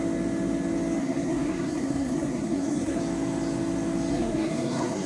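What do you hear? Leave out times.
Steady hum and hiss of running reef aquarium equipment: water pumps and the flow through the tank's plumbing, with a few constant tones that do not change.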